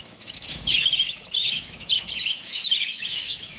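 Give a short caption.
A flock of budgerigars chattering: dense, overlapping high chirps and warbles, with scattered short clicks among them.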